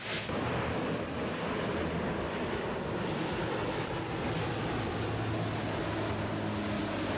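A short whoosh, then the loud, steady noise of a four-engine turboprop flying boat at high power, its engines running under the rushing spray of a takeoff run on water. The noise drops suddenly about a second before the end.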